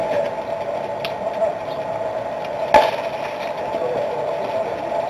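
A single sharp crack of a bat hitting a baseball about three seconds in, over a steady faint background drone.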